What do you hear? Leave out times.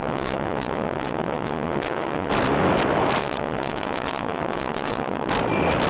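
A wooden roller coaster train running along its track: a steady rush of wind buffeting the microphone over the rumble of the wheels, with a fast, irregular clatter of wheels over the wooden track.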